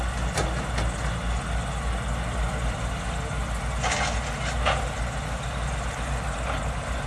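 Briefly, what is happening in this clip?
Diesel engines of hydraulic excavators running steadily under digging load, a constant low rumble.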